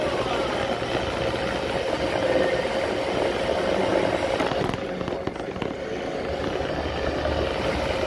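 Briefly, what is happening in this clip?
Roomba robot vacuum running, its motor and brushes giving a steady whine and hum.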